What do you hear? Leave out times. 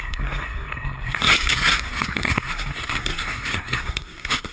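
Wind buffeting an action camera's microphone as a low, gusting rumble, mixed with the hiss and scrape of snow as a snowboarder slides downhill.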